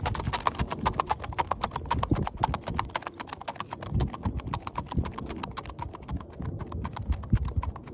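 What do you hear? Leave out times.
Hoofbeats of a paint horse ridden along a hard road, a quick, even clip-clop.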